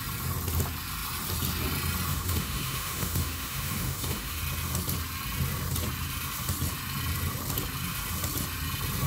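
LEGO Mindstorms EV3 walker robot running: its electric motors and plastic gear trains whirring steadily, with a regular rhythm as the legs cycle.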